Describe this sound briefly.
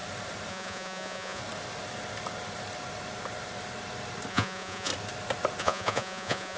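Plastic blender jug knocked and tapped against the rim of an aluminium cooking pot to shake out the last of the blended chili paste.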